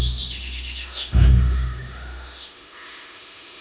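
Small birds chirping in quick high calls over two deep booming hits from the score, one at the start and one about one and a half seconds in. It all dies away near three seconds in, leaving near silence.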